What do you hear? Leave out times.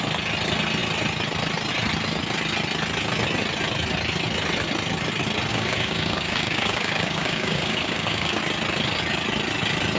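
Engine of a motorized outrigger boat (bangka) running steadily under way, under a steady rush of wind and water noise.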